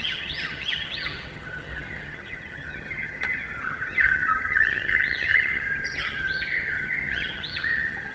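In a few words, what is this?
bird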